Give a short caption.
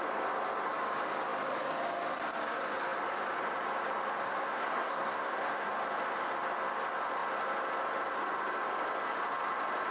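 Snack-food extrusion line machinery running steadily: a constant mechanical hum with a few steady tones in it, unchanging throughout.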